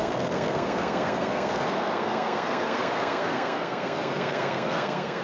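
A pack of racing mini bikes' small single-cylinder engines running hard together, a loud, dense engine din. The deepest part of the sound falls away about one and a half seconds in.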